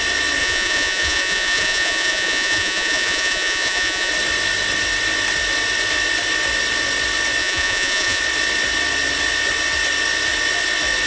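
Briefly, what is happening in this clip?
Electric kitchen mixer switched on and running.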